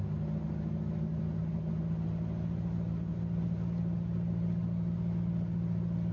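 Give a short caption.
Boat engine running at a steady drone close by, with water churning in the wake.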